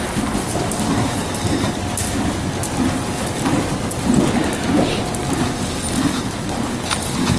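A ridden horse's hoofbeats on soft dirt arena footing, dull thuds coming in an uneven rhythm as it moves around the ring.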